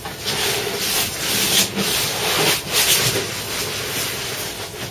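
Cardboard boxes being handled: cardboard scraping and rustling against cardboard as a large box is lifted out of another, with a few sharp knocks.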